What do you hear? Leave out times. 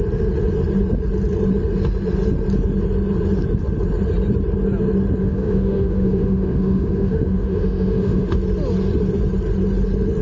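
Steady low wind rumble buffeting the microphone of a bicycle-mounted 360 camera while riding, mixed with the bike's rolling noise.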